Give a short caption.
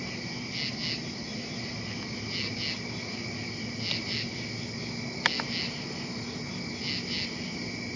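Background insects singing.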